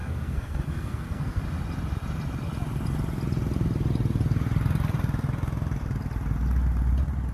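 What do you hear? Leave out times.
A vehicle engine running in the open with wind on the microphone, in several short spliced clips that change abruptly.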